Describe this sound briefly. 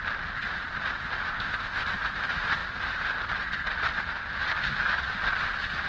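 Honda X4 motorcycle under way in traffic: a steady rush of wind and riding noise on the camera's microphone, with the inline-four engine underneath.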